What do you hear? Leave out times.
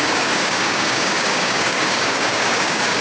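River water rushing over rocks, a loud steady rush.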